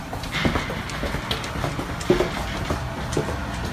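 Footsteps on a hardwood floor: a run of irregular knocks and light clicks, with a few brief squeaks, one louder knock a little past the middle.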